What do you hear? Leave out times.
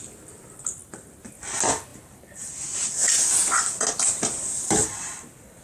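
Hands pressing, pulling and stretching clear slime in a plastic cup, making irregular sticky crackles and clicks.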